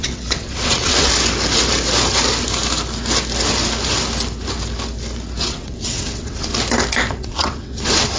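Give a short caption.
Plastic bag crinkling and rustling as crushed graham crackers are shaken out of it into a pot of puffed rice cereal.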